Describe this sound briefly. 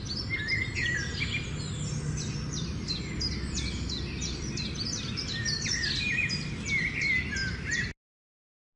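Several birds chirping and singing together over a low steady background rumble.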